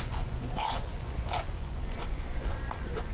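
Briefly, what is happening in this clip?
Large white kerupuk cracker being bitten and chewed.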